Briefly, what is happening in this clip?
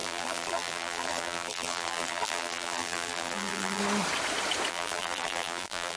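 Shallow stream running over rocks, a steady rushing and trickling of water.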